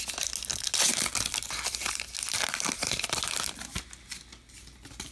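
Wrapper of a baseball trading-card pack being torn open and crinkled, a dense crackling for about four seconds, then dying down to a few faint ticks as the cards are handled.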